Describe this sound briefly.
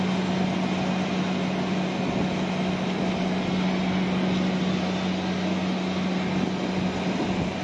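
CAT Kress pot carrier's diesel engine running with a steady drone as the machine drives.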